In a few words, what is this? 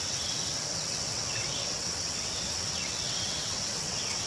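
insects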